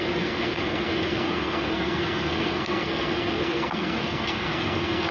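Steady hum and hiss of room noise, with two light clicks about three and four seconds in as a cardboard box and its plastic insert are handled and set down.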